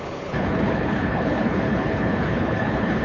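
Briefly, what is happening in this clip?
Steady engine and airflow noise inside a P-8A Poseidon jet in flight.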